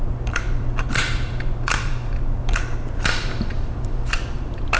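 Pistol being drawn from and pushed back into a polymer competition holster with its lock set to minimum draw tension: about nine sharp clicks, irregularly spaced, as the lock releases and catches.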